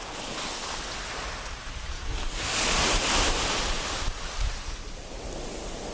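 Sea waves washing in, one louder wave about two and a half seconds in, with wind rumbling on the microphone throughout.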